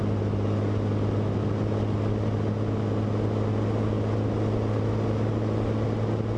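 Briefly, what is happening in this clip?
Fendt tractor's diesel engine running at a steady speed while driving, heard right beside its curved upright exhaust stack.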